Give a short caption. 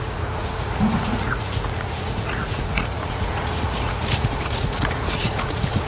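Soft hoofbeats of a barefoot pony mare moving over grass under a rider, an uneven run of light thuds that grows a little louder as she passes close by.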